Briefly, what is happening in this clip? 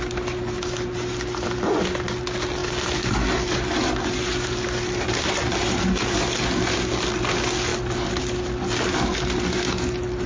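Plastic packaging crinkling and rustling as a compact tripod is worked out of its bag, with a few sharp knocks along the way.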